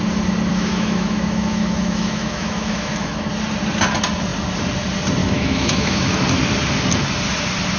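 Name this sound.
cutting machine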